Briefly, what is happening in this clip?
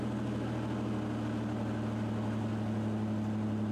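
A Toyota 3.4-litre V6 (5VZ-FE) breathing through a Flowmaster 50 Series muffler, started from cold.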